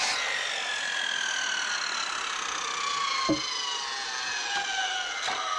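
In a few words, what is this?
circular saw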